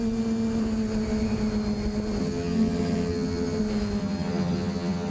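Multirotor drone's motors and propellers humming steadily, picked up by the camera on the drone itself. The pitch wavers slightly and dips a little about three-quarters of the way through as the drone manoeuvres.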